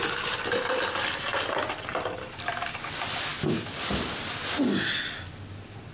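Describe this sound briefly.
Someone drinking water close to the microphone: swallowing and gulps among irregular small clicks and crackles.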